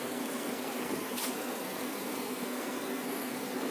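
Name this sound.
ambient noise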